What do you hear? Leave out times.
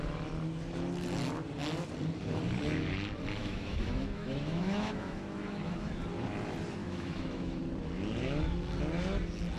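Several stripped-out derby cars' engines revving hard all at once, their pitches climbing and falling over one another, with scattered knocks of cars hitting each other and tyres spinning in the mud.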